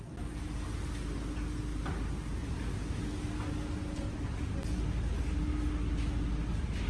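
Boat engine running with a steady low rumble and hum, growing louder about half a second in and again around five seconds in.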